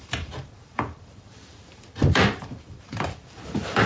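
Plastic knocks and thuds as the top tray of a Power Fist plastic service cart is worked and pressed down onto its legs. A few separate knocks, the loudest a sharp thump about two and a half seconds in.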